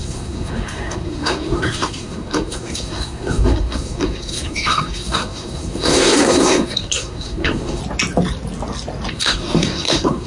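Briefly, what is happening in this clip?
Close chewing and mouth smacking of people eating meat curry and rice: irregular short wet clicks and smacks.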